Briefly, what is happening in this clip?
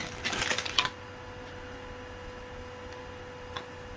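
Trading cards and their packaging being handled.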